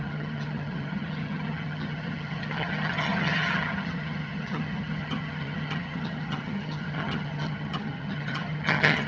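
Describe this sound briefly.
Kobelco hydraulic excavators' diesel engines running steadily while digging, with the buckets scraping and knocking against rocks and soil in scattered clunks and clatters.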